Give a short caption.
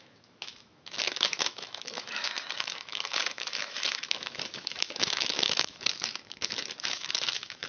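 Clear cellophane packaging crinkling as a bag of chipboard die-cut pieces is opened and the pieces are pulled out.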